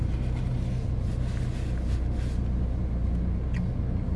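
Steady low hum of a car engine idling, heard from inside the parked car's cabin, with a couple of faint clicks near the end.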